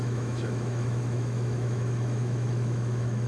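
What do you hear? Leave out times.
Fokker 50's two Pratt & Whitney PW127 turboprops and their six-bladed propellers droning steadily on final approach, heard from inside the cockpit. There is a strong low propeller hum under a faint high whine.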